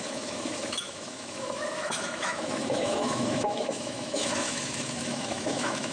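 Wooden spatula stirring a vegetable stir-fry in a wok over the heat, with a steady sizzle and a few sharp knocks of the spatula against the pan. Cornstarch slurry has just gone in to thicken the sauce. The sizzle grows louder a little past halfway.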